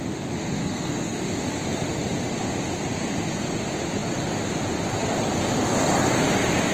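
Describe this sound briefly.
Sea surf breaking on a sandy beach.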